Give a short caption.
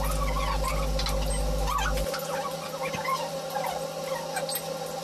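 Utensils clicking and tapping on bowls and plates at a meal, with faint indistinct chatter and a steady hum.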